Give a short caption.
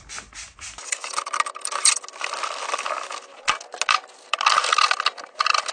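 Microfibre cloth wiping and rubbing over a dusty plastic PC case: uneven scraping, scuffing strokes with small clicks and knocks from handling the case.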